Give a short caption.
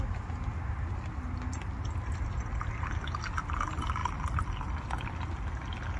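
Hot tea poured from a vacuum flask into a ceramic mug.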